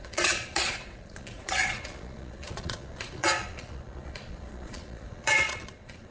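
Metal spoon stirring in a stainless steel pan, clinking and scraping against its side about five times with a short metallic ring; the loudest clinks come about three and a half and five and a half seconds in.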